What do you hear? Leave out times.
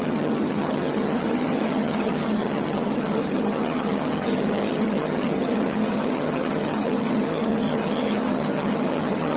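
A passenger ferry under way: a steady engine drone with a constant low hum, over the rushing of the churning wake water.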